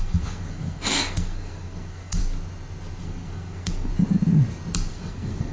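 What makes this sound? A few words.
computer mouse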